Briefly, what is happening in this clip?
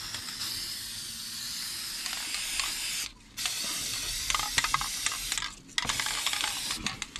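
Aerosol can of self-etching primer spraying in several long hissing bursts with short breaks between them.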